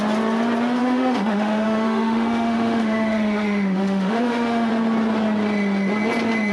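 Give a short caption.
Citroën C2 R2 Max rally car's four-cylinder engine heard from inside the cabin, running hard at high revs.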